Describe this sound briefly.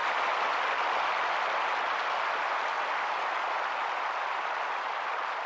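A steady wash of hiss-like noise fading slowly, the closing tail of a dark progressive house track after its last beats have stopped.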